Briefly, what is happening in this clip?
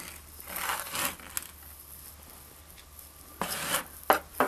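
Putty knife scraping glued ground-foam scenery off a homosote layout base, in irregular groups of short rasping strokes with pauses between them.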